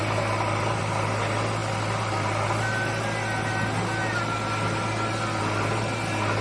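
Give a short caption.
Diesel engines of a JCB 3DX backhoe loader and a Swaraj 744 FE tractor running with a steady low drone while the backhoe works its hydraulic arm.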